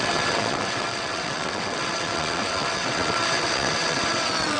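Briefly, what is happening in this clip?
Bixler 3 RC plane's electric pusher motor and propeller whining steadily in flight.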